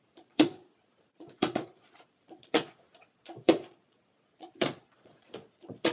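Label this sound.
water bottle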